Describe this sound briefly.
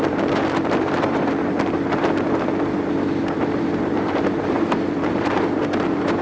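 Motorcycle engine running at cruising speed, with wind buffeting the microphone.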